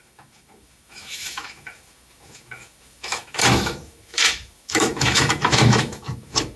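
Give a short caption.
Screwdriver clicking and scraping on a screw and the microwave oven's sheet-metal chassis as the screw holding the door-switch bracket is taken out.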